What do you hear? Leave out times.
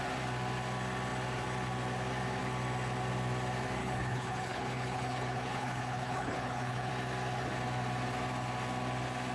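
Boat's outboard motor running steadily at cruising speed, a constant drone over the rush of wind and wake water.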